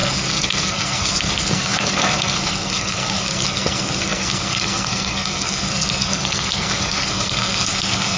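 Sliced onions frying in hot oil: a steady sizzle with scattered small crackles, and a few sharper pops near the end. The onions are still raw, early in being fried to golden brown.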